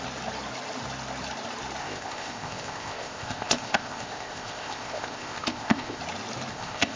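Steady rushing of a stream, with a few sharp clicks about three and a half, five and a half and six and a half seconds in.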